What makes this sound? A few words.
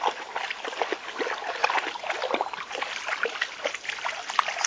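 water splashing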